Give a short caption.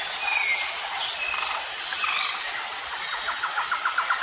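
Outdoor ambience of birds chirping and calling over a steady insect drone, with a short high chirp repeating at an even pace throughout.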